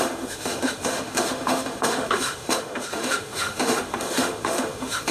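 Wooden spatula scraping and stirring dry spice powders around a non-stick pan, a few quick strokes a second; the spices are being dry-roasted without oil, so there is almost no sizzle.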